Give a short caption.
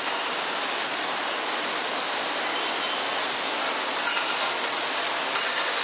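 Hydraulic excavator running steadily as it digs and loads soil, heard as an even, hiss-like machine noise that never lets up.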